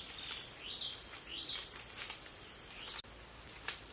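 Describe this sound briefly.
Insects drone in a steady high-pitched whine while footsteps crunch on dry leaf litter.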